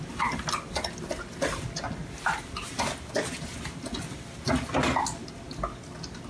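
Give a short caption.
A dog eating wet food from a plastic bowl: irregular clicks and smacks of chewing and licking.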